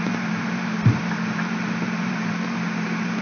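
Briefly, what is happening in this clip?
Steady low hum and hiss from a camera's built-in microphone, broken by a scattering of short, faint clicks and knocks from the camera being handled to switch off its autofocus.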